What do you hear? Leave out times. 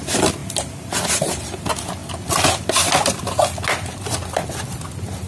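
Hands handling a cardboard toy box and its plastic twist-lock fasteners: irregular clicks, taps and scrapes.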